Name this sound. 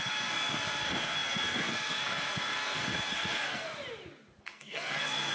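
vacuum cleaner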